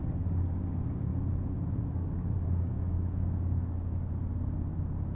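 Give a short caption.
Harley-Davidson V-twin motorcycle engine running steadily at cruising speed inside a road tunnel.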